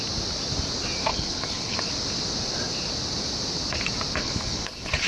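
Steady high-pitched insect chorus, with a few short sharp clicks in the last two seconds.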